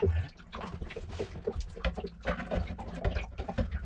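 Irregular small clicks, taps and knocks of a threaded metal rod and a rudder angle sensor's arm being handled and fitted into place.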